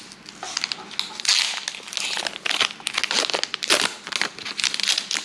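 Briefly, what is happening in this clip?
Foil wrapper of a Pokémon card booster pack crinkling and tearing as the pack is opened and the cards are pulled out, in a quick run of sharp crackles.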